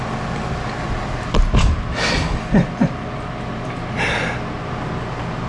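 A few sharp knocks and short scraping rustles of parts being handled on a machine, over a steady low hum. The knocks come about one and a half seconds in and again near three seconds.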